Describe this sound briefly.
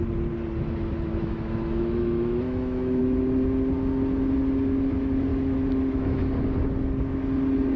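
Can-Am Maverick X3 Max UTV's turbocharged three-cylinder engine running at a steady cruise over a low rumble.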